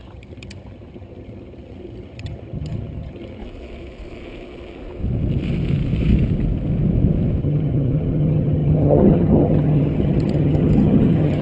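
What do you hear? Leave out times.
Wind buffeting a bicycle-mounted GoPro's microphone, mixed with tyre rumble over a rough road surface, growing louder in stages as the bike gathers speed, with a few short knocks from bumps.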